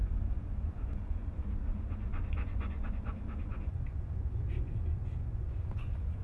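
Bernese mountain dog panting, with a quick run of short breaths in the middle, over a steady low rumble.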